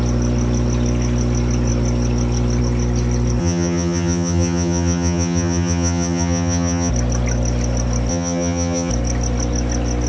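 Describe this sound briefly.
Steady hum of aquarium equipment, with a fast, even, high-pitched pulsing chirp over it.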